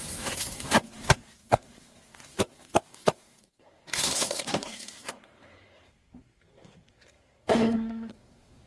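Car tyres rolling over and crushing small objects, hard plastic among them: several separate bursts of crunching and crackling, with single sharp snaps in between.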